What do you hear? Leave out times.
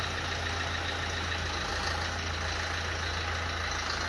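YTO EF804 tractor's diesel engine running steadily.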